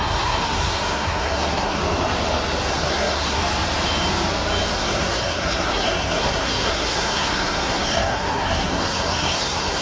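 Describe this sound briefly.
Forklift running as it handles a vacuum lifter, its engine and hydraulics rising and falling in pitch over and over, over a steady hiss.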